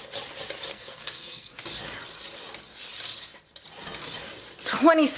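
Wire whisk stirring thick pastry cream in a large stainless steel pot, the wires scraping and clicking against the metal, with a brief pause about three and a half seconds in.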